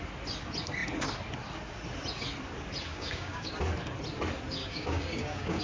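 Small birds chirping, short falling chirps repeated throughout. From about three and a half seconds in come four sharp taps, a little over half a second apart.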